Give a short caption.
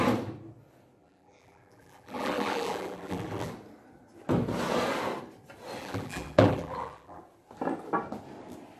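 A small single-cylinder engine being turned and slid around on a metal workbench.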